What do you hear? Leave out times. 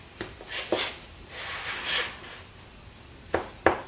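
Low-heeled flat shoes tapping and scuffing on a wooden floor.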